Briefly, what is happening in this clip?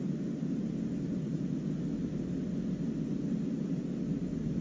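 A machine running with a steady low drone that does not let up.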